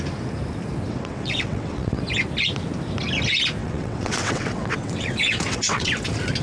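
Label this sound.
budgerigar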